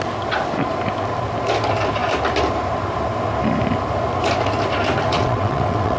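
An 8 mm film projector running: a steady mechanical whir with a faint steady tone and scattered small clicks.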